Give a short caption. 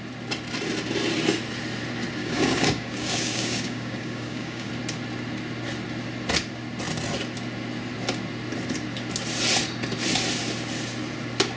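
A cardboard shipping box being cut open with a utility knife and its flaps pulled back: irregular clicks and knocks, with short scraping swishes of the blade through the packing tape and cardboard, over a faint steady hum.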